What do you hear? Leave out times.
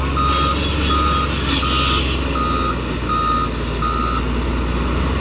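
Komatsu WA300 wheel loader's diesel engine running under load, its note shifting as the machine moves.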